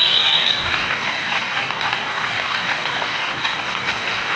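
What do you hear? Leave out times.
Woodland ambience.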